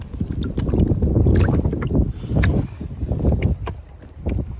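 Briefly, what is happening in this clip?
Shallow water splashing and sloshing irregularly around a landing net as a small sea trout is let go, with wind rumbling on the microphone.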